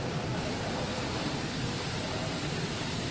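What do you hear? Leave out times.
Steady loud hiss and sizzle of food and poured liquid cooking on a large round gas-fired flat-top grill, with a big flame flare-up off the cooking surface.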